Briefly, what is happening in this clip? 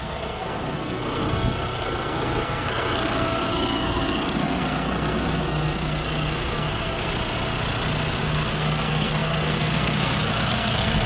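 John Deere 6115D tractor's four-cylinder turbo diesel running. It is rougher and shifting in pitch while the tractor is under way.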